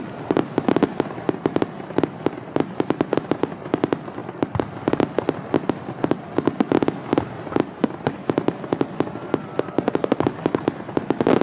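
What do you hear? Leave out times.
Aerial fireworks display.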